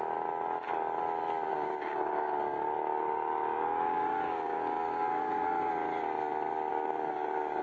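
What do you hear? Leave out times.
Petrol brush cutter (shaft-type grass trimmer) running steadily while cutting grass, its engine note wavering slightly in pitch.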